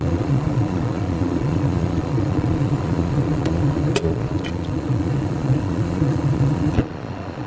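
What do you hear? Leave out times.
Sheet-metal clicks and knocks as a furnace's front access panel is handled and pulled off.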